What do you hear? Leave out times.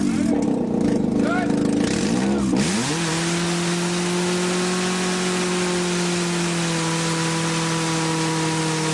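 A front-wheel-drive Nissan's four-cylinder engine revving hard in a burnout, its front tyre spinning on wet concrete.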